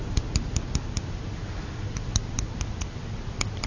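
Metal knitting needles clicking lightly against each other in short runs of about five clicks a second, with a pause of about a second near the middle.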